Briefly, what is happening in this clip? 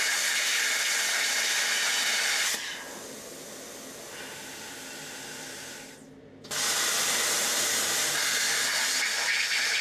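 Harbor Freight plasma cutter cutting 1/4 inch wall aluminum tubing.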